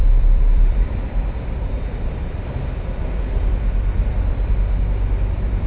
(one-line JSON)
{"title": "Charleroi, Belgium - Industrial soundscape", "date": "2018-08-15 07:45:00", "description": "Industrial soundscape near the Thy-Marcinelle wire-drawing plant. Near the sluice, in first a bulldozer loading slag, after a boat entering (and going out) the sluice. The boat is the Red Bull from Paris, IMO 226001090.", "latitude": "50.41", "longitude": "4.43", "altitude": "100", "timezone": "GMT+1"}